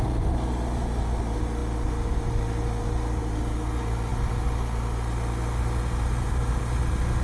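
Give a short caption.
BMW R1250 GS Adventure's boxer-twin engine running steadily at cruising speed, mixed with wind rush at the rider's helmet.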